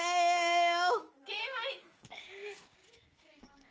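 A girl's voice holding one loud, steady high note for about a second, then a shorter, wavering high call; after that only faint room sounds.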